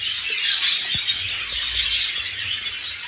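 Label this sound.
budgie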